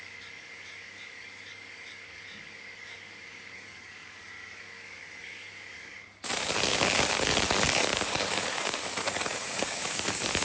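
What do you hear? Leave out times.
Ultrasonic transducers of an SVU 50L ultrasonic sous vide tank running in water: a loud hiss with many fine crackles, the sound of cavitation in the bath.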